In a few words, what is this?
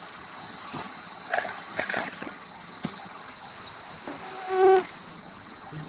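insects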